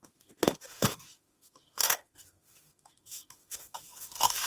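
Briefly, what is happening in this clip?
Scissors snipping through packing tape on a cardboard box in a run of sharp snips.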